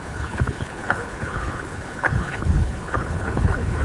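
Footsteps on paving: irregular light knocks and scuffs, over bursts of low rumble on the microphone.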